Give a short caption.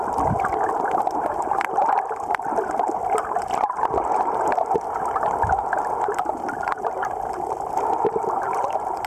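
Underwater ambience heard through a camera's waterproof housing: a steady, muffled rush of water with many small clicks scattered throughout.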